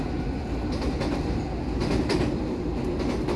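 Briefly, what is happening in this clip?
Odakyu 4000-series electric train running at speed, heard from inside the car: a steady rumble with wheels clicking over rail joints and a thin steady whine.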